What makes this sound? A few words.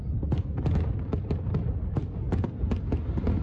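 fireworks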